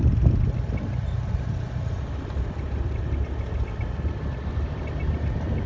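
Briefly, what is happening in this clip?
A motor vehicle engine running at low road speed as a steady low rumble.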